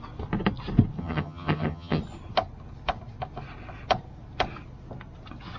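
Plastic door sill trim being pressed back onto a car's door sill, its clips snapping into place: about a dozen irregular clicks and light knocks, the sharpest about a second in.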